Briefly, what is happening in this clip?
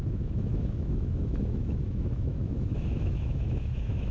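Heavy wind buffeting on the microphone over the road noise of a 2013 Hyundai Sonata 2.0T driving fast, at about 80 mph.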